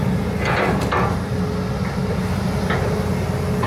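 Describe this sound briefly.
Kobelco and Hitachi crawler excavators digging a mud trench: diesel engines running steadily under load, with a faint whine that comes and goes.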